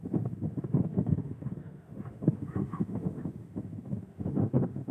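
Indistinct voices of people nearby over uneven low rumbling noise.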